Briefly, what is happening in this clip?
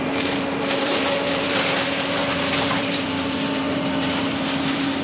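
Prinoth M450s-1600 forestry mulcher on a compact track loader running with a steady drone, its drum grinding through brush in several louder, rougher surges.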